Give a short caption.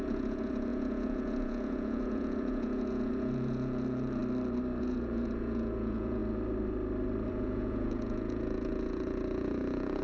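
Sport motorcycle's engine running steadily under way.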